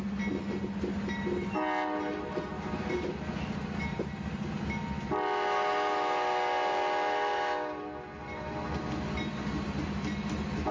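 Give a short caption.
Diesel locomotive of a Norfolk Southern work train sounding its air horn in a series of long blasts as it approaches, with the steady drone of its engine between the blasts.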